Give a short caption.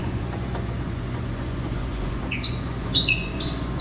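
Kubota KX71-3 mini excavator tracking forward.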